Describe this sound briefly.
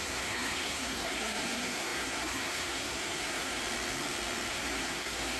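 Cordless electric dog clipper running steadily, a constant motor hum and blade buzz as it shaves through a matted coat.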